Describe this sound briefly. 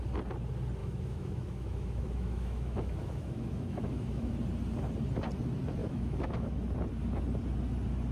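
A motor boat under way.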